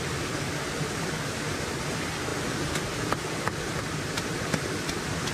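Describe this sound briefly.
Shallow rocky stream running steadily.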